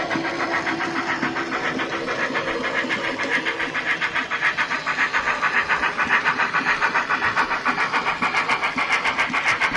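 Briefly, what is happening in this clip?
N gauge model of an M7 tank locomotive, a 2mm-scale etched brass kit, running past on the track: its old motor growls, with a rapid, regular clicking of the wheels over the track.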